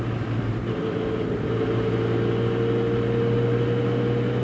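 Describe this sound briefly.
The 1275cc A-series four-cylinder engine of a modified Austin-Healey Sprite, heard from inside the cabin while it laps a wet circuit.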